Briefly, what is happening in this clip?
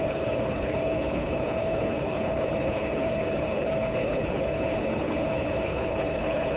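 Giana heavy-duty lathe running with its carriage traversing the bed under power feed at a raised feed rate: a steady mechanical drone with a constant whine over it.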